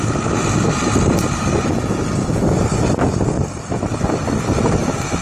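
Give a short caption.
2002 Buhler Versatile 2180 Genesis tractor's diesel engine running steadily as the tractor drives and turns.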